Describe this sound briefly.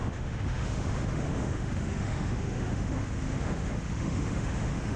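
Go-kart engine running at racing speed, heard from the driver's seat, with steady wind noise buffeting the microphone.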